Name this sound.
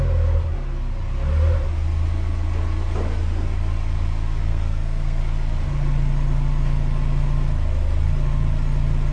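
car engine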